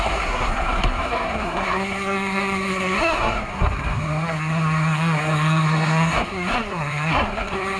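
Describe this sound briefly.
Nitro glow-plug engine of an HPI Savage XL RC monster truck, heard up close from a camera on the truck.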